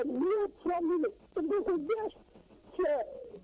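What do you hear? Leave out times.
Speech only: a person talking continuously.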